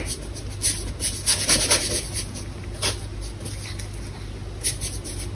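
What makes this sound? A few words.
paintbrush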